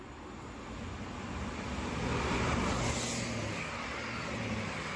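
Two coupled Class 158 diesel multiple units passing through the station at speed without stopping: diesel engine drone and rushing noise swell to a peak about three seconds in and stay loud to the end.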